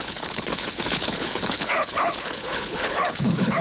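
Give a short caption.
A sudden commotion of a group of men rushing up.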